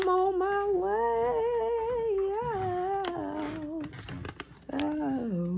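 A woman humming a slow, wordless tune: one long drawn-out phrase lasting about four seconds, then a shorter phrase near the end, with a few sharp clicks among it.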